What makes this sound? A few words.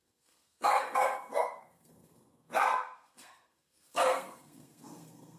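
dog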